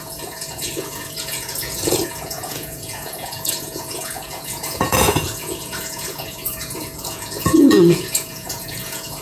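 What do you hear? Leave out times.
Eating sounds: a metal spoon clinking now and then against a glass bowl and slurping of soup broth.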